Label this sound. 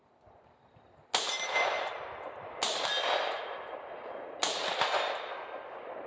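rifle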